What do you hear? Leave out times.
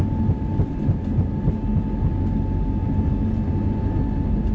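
Cabin noise of an Airbus A320neo rolling on the ground: a heavy rumble from the wheels.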